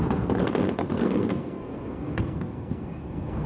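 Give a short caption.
Aerial fireworks display going off: a string of sharp bangs and crackles from shells bursting overhead, over a continuous low rumble.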